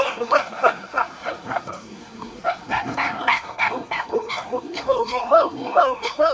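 Several chimpanzees calling together: a rapid run of short hoots, each rising and falling in pitch, overlapping one another. The calls thin out briefly about one and a half seconds in, then pick up again.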